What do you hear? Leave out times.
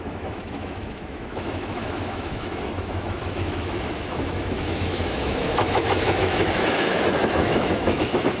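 JR Freight EF66 electric locomotive hauling a container freight train past at speed.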